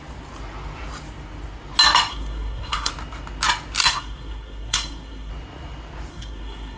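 A handful of short, sharp clicks and knocks of hard objects, the loudest about one and a half seconds in and the rest spread over the next three seconds, over a low steady hum.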